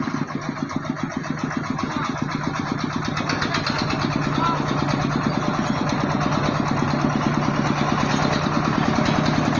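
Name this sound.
engine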